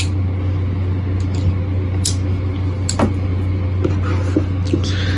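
A few scattered short clicks and taps of steel pliers being handled and set down on a workbench mat, over a steady low hum.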